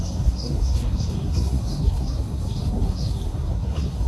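A small bird chirps in a quick run of short, high, falling notes for about three seconds, over a steady low rumble.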